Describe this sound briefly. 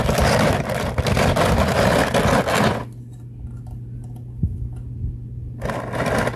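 Clear plastic packaging trays of a die-cast model airliner being handled: irregular crinkling and scraping in bursts.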